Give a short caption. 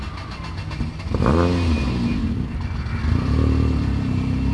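Lancia Delta Integrale Evo 2's tuned 2.0-litre turbocharged four-cylinder engine running at idle.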